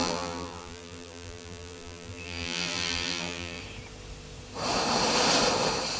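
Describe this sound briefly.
A person breathing slowly and deeply while holding a stretch.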